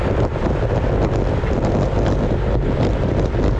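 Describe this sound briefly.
Steady wind rushing over the microphone of a camera mounted on a moving road bike, riding in a pack of cyclists.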